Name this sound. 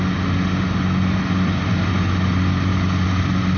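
combine harvester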